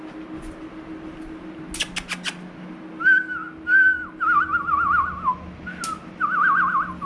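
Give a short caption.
A person whistling: a held note.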